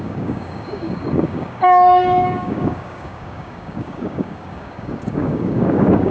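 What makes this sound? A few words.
diesel locomotive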